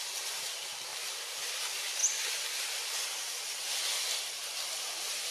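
Steady outdoor ambience, an even hiss, with one brief high squeak rising in pitch about two and a half seconds in.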